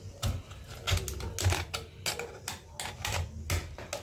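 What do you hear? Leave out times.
A metal pry tool clicking, tapping and scraping against a Micromax Q301 smartphone's plastic frame and loose metal shield plates as the phone is taken apart, in irregular sharp clicks throughout.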